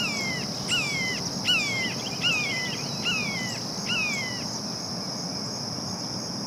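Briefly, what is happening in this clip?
Outdoor field ambience: a steady high insect trill, like crickets.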